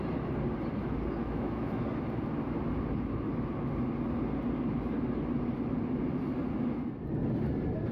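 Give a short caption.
Subway train running between stations, heard from inside the passenger car: a steady rumble and roar of wheels and running gear.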